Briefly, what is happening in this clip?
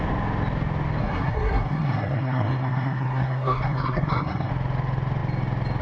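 Ride-on miniature park train passing close by: a steady engine hum with wheels rolling on the narrow-gauge rails as the locomotive and its passenger carriages go by.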